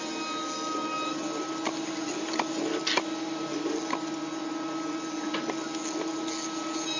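Electric motor of a chisel mortising machine running with a steady hum. A few sharp knocks come in the middle.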